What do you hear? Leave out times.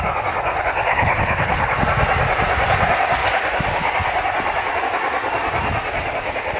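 Battery-powered LGB G-scale Mogul model steam locomotive running along the track with a steady running sound.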